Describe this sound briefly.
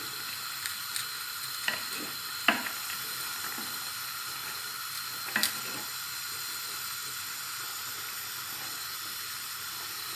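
Taro-stolon and dried-shrimp curry boiling hard in an aluminium pot, a steady sizzling hiss. A wooden spoon stirring it knocks sharply against the pot now and then at irregular moments.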